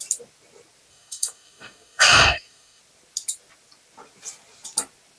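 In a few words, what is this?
breath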